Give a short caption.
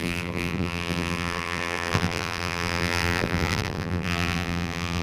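Radio-controlled scale monster truck driving on loose dirt: its motor whines, rising and falling in pitch with the throttle, over the rough noise of the tyres on the dirt.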